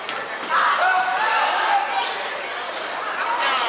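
Basketball game on a wooden gym floor: a few sharp knocks of the ball bouncing on the hardwood, with players and spectators calling out.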